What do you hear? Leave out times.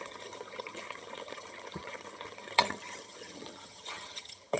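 A wooden spoon stirs mutton and tomatoes in a simmering cooking pot, with a low bubbling hiss and scattered scrapes and knocks of the spoon against the pot.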